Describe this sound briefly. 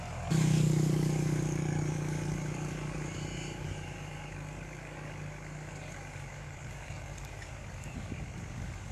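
Kubota tractor diesel engine working under load, its pitch rising and falling as it pulls a disc harrow through soil.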